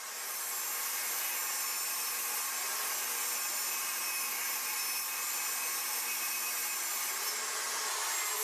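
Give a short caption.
Table saw cutting plywood: the saw runs steadily under load as the boards are pushed through the blade.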